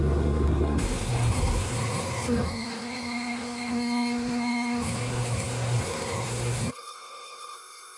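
Small CNC milling machine's spindle running and cutting into aluminium, a steady whine over grinding noise. The cutter changes from a wide face mill to a small end mill. The sound changes abruptly several times, every second or two, and is quieter for the last two seconds.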